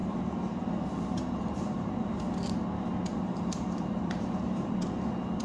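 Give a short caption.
Brown skin of a cassava root being peeled off by hand, giving irregular small crackles and snaps, over a steady low hum.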